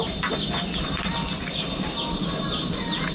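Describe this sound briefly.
Rural outdoor ambience: a steady high insect buzz with faint clucks from chickens, and a couple of light knocks.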